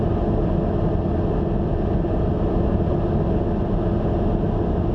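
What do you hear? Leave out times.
Single-engine light aircraft's piston engine and propeller running steadily in flight, heard from inside the cockpit as an even drone with several steady tones over a low rumble.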